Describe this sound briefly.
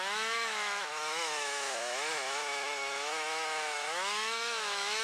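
Husqvarna T540 XP two-stroke top-handle chainsaw cutting into maple wood, its engine pitch sagging under load and climbing back again and again as the throttle is worked.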